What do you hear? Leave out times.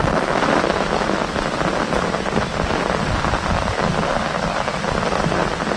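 Steady rain pattering on an umbrella held overhead, with low gusts of wind rising and falling now and then.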